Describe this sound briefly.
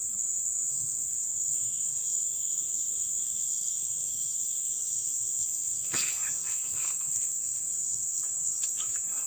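Steady, high-pitched drone of insects, with a fainter pulsing call repeating at an even pace.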